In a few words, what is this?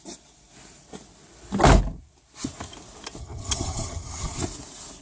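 car door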